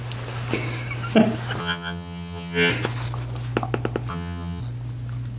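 A collie puppy and a white-bellied caique at play: sniffing breaths, one short sharp cry from one of the animals about a second in, and a quick run of about five clicks a little past halfway.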